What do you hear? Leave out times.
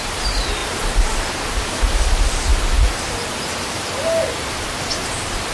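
Outdoor tree-canopy ambience.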